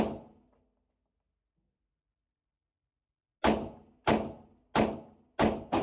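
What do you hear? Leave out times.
Canik TTI Combat 9mm pistol with a compensator firing.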